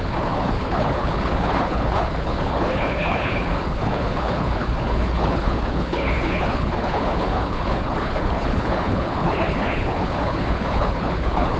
Woody House, 埔里鎮桃米里 - Rainy Day
Rainy Day, Frog chirping, Inside the restaurant
Nantou County, Taiwan, 26 August 2015